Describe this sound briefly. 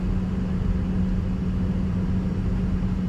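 Steady cabin drone inside an Embraer ERJ-145 parked at the gate before engine start, with the air-conditioning running: an even low rumble under a constant hum.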